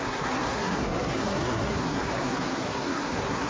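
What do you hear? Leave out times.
Sea swell surging in against the rock ledge and washing back as white water.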